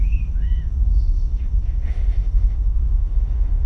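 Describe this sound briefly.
Outdoor ambience.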